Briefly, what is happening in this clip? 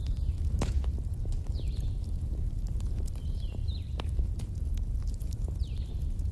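Wood fire in a fireplace crackling over a low steady rumble, with sharp pops scattered through.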